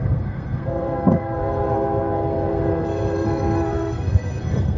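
Diesel locomotive air horn sounding one long chord of several notes for about three seconds, starting about a second in, over the low rumble and wheel noise of a passing freight train. A single sharp knock comes just after the horn starts.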